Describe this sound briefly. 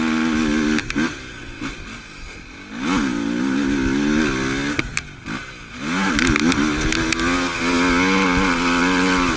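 Yamaha YFZ450R quad's single-cylinder four-stroke engine heard from on board, revving up hard in about five bursts with quieter off-throttle spells between them as it is ridden round a dirt track. Sharp knocks and clatter from the machine over bumps come now and then.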